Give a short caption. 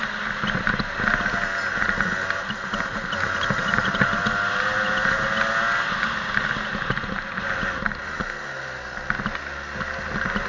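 Racing kart engine heard onboard at full throttle.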